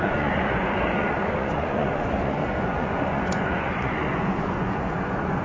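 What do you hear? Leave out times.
Jet engines of Airbus A320-family airliners taxiing.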